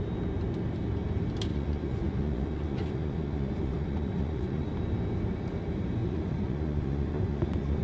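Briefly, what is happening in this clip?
Steady rumble in a jet airliner's passenger cabin while taxiing, engines at low thrust, with a faint steady high whine and a few light clicks.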